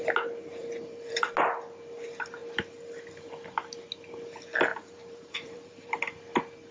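A spoon scooping and scraping thick cocoa-hazelnut butter inside a plastic Blendtec Twister blender jar, with soft wet squishes. About five sharp clicks and knocks come at irregular moments as the utensil and the twist lid strike the jar. A faint steady hum runs underneath.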